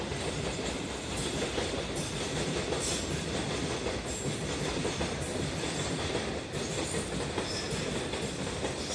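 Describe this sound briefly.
JR East 209 series 2100 subseries electric multiple unit pulling out and accelerating.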